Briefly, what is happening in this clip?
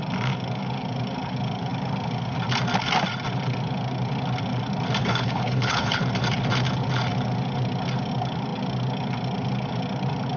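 Steady loud rumble from a moving bicycle's handlebar camera: wind rushing over the microphone and tyres rolling on asphalt.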